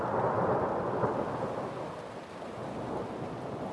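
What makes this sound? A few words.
thunder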